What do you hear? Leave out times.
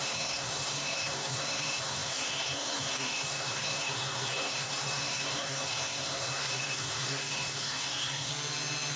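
Electric motors and propellers of a radio-controlled aircraft carrying the camera, running with a steady buzz.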